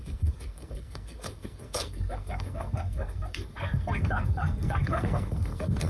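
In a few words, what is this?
guinea pig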